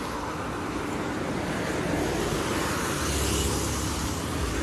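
Road traffic on a multi-lane highway: car tyre and engine noise, swelling as a car goes by about three and a half seconds in.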